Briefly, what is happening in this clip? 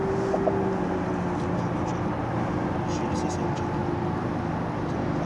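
Steady road traffic noise from a bridge overhead.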